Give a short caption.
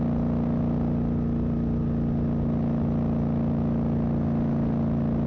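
Triumph Scrambler 1200 XC's 1200 cc parallel-twin engine and exhaust at a steady cruise, heard from the rider's seat; the engine note holds one even pitch, with no gear change or throttle blip.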